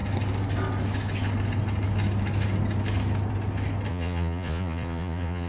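Steady low machine hum with a faint even background noise.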